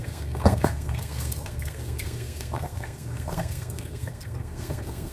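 Small dogs making short dog noises as they are hand-fed treats, with scattered light clicks that fit their claws on the tile floor, over a steady low hum.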